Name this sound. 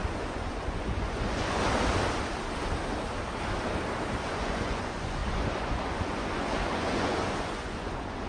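waves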